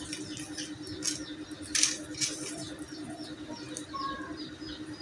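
A small bird chirping faintly in short high notes, about three a second, over a low steady hum. Plastic gift ribbon and packing strap rustle and crackle as they are handled, loudest about two seconds in.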